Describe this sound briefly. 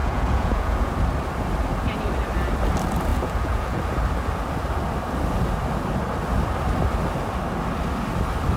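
Steady road and engine noise of a moving car with wind rushing across the microphone.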